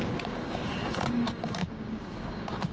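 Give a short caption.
Steady road and engine noise inside a moving minivan's cabin, with a scatter of sharp clicks and knocks from the camera being handled and turned on its mount.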